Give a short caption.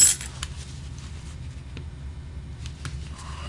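Handling sounds at a repair bench.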